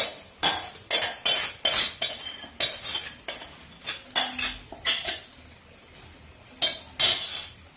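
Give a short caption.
Wooden spatula scraping and knocking against a steel bowl and kadai as marinated mutton is pushed out of the bowl into the pan: an irregular run of short, sharp scrapes and clinks.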